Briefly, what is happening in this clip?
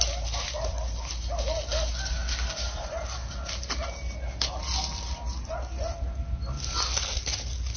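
Dry leaf litter rustling and crackling as two cats wrestle on it, with short, repeated animal calls in the background.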